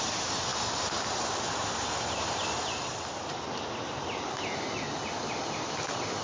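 Footsteps pushing through dense weeds and brush, with a few sharp snaps of twigs, over a steady high insect hiss that eases a few seconds in. A bird calls twice in quick runs of short falling notes.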